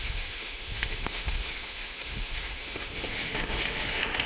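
Wind rumbling on the microphone of a bicycle moving over gravel, with tyre noise and a few light clicks and rattles.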